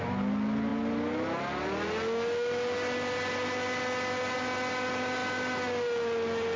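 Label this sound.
airboat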